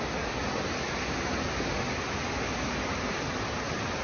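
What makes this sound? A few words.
water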